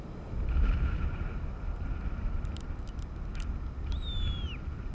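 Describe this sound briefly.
Strong, gusty storm wind buffeting the microphone in deep rumbling surges, over surf breaking on the beach.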